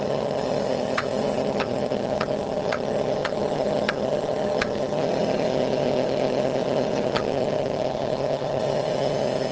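A steady droning hum with a string of sharp clicks, about one every half second or so for a few seconds, then one more a little later.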